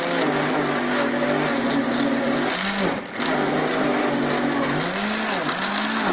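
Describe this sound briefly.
Countertop jug blender motor running at speed, puréeing chunks of apple, cucumber and banana with water into a thick smoothie; its pitch wavers as the load changes.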